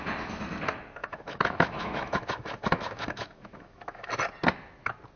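Light clicks and scraping from a gloved hand working at a car's upper engine mount bracket and its bolts, in uneven runs of several clicks a second with some rustling near the start.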